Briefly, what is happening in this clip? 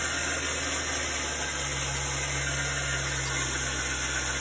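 2001 Jaguar XK8's 4.0-litre V8 idling steadily after a cold start.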